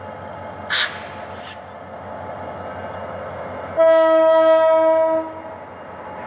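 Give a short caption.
GM GT22CW-2 diesel-electric locomotive pulling a passenger train away.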